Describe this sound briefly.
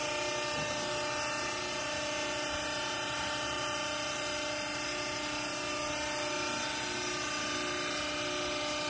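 Hydraulic power unit of a used-clothes baler running with a steady hum.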